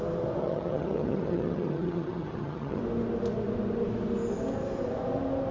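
A steady low rumbling drone with sustained tones that hold and step to new pitches every second or two.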